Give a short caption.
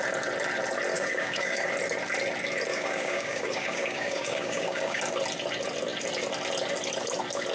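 Steady trickle of water from a reverse-osmosis/deionisation unit's tubing running into a concrete utility sink.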